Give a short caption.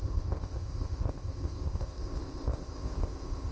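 Heavy wind noise on the microphone of a bike-mounted action camera while riding at speed, with a steady rumble of road-bike tyres on asphalt.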